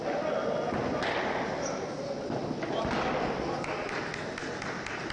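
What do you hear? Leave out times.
Weightlifting competition hall ambience: indistinct voices over a steady background, broken by scattered sharp thuds and knocks.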